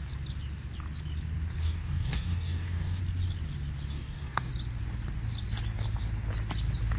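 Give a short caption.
Songbirds chirping and singing continuously over a low, steady rumble, with a few faint clicks scattered through.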